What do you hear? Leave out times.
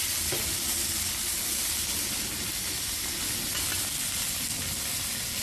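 Strips of beef skirt and striploin sizzling steadily in butter in a hot cast-iron skillet over a small wood-burning stove, with a few light clicks as the pieces are turned.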